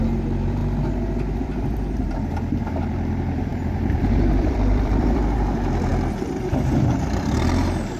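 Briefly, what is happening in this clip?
Manitou backhoe loader's diesel engine running as the machine works, its pitch rising and falling a few times.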